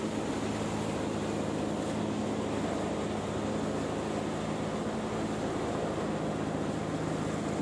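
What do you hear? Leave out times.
Outrigger boat's engine running steadily under way, a constant drone, with a haze of wind and water noise over it.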